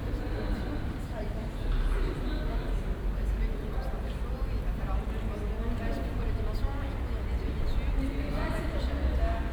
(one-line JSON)
{"title": "Place de l'Université, Aix-en-Provence - early evening ambience", "date": "2014-01-06 17:30:00", "description": "ambience at Place de l'Université on a Monday early evening\n(PCM D50, OKM2)", "latitude": "43.53", "longitude": "5.45", "altitude": "214", "timezone": "Europe/Paris"}